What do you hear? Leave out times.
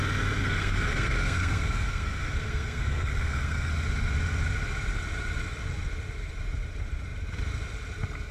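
Harley-Davidson V-twin motorcycle running on the road, heard from its own handlebars, with other motorcycles riding close ahead.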